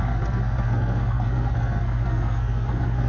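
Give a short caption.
Diesel engine of a small Komatsu crawler bulldozer running steadily as it pushes soil and rock.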